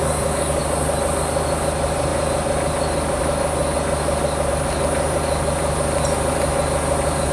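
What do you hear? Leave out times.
Insects chirring in a steady high-pitched chorus over a steady low hum.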